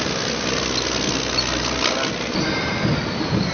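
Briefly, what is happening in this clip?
Heavy military missile-launcher vehicles, wheeled launcher trucks and tracked launchers, driving past close by: a steady, dense mechanical noise of big diesel engines and rolling running gear.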